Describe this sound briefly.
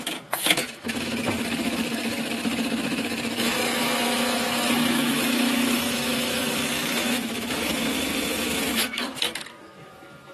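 Automatic pocket-setting template sewing machine stitching a back pocket onto jeans denim.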